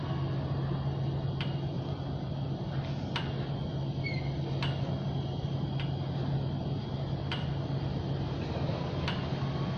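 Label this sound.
crow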